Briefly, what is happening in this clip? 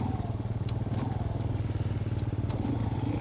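Off-road motorcycle engine running under load.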